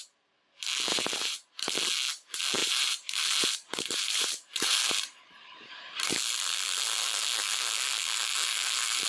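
PEJO mini MIG welder's arc crackling as it welds steel with CO2 shielding gas: six short bursts as the trigger is pulled and released, then a steady run of about three seconds that cuts off near the end.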